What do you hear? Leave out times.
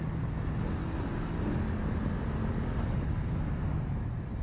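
Single-cylinder enduro dirt bike engine running under load, its revs rising and falling in steps with throttle and gear changes.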